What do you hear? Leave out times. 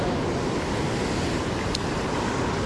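Steady rush of the Feather River's current pouring over a low concrete weir into whitewater.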